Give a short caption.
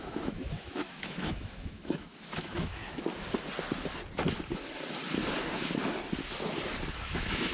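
Snowboard sliding and scraping over packed snow, swelling and fading with each turn, with wind buffeting the camera microphone.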